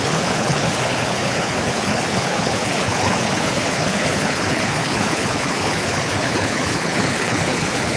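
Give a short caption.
Shallow river water rushing steadily over boulders below a waterfall, an even, unbroken rush of water.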